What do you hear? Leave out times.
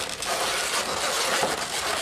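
Inflated latex modeling balloons rubbing and squeaking against each other as they are twisted and pressed into place: a continuous rubbing noise broken by many short, sharp creaks.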